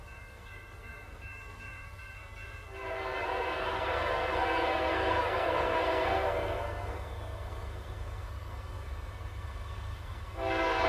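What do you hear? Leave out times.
Multi-tone air horn of an approaching diesel freight locomotive, a Union Pacific GE AC4400CW leading a double-stack intermodal train, sounding three long blasts. After the last blast the rumble of the locomotives and train grows steadily louder as they draw close.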